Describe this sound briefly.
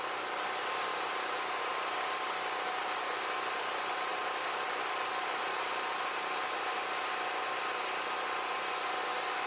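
Generator engine running steadily, a loud, unchanging drone with a few held tones through it.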